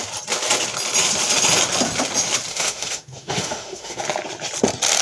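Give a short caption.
Paper packaging rustling and crinkling as items are handled and moved in a box, with small clicks and taps.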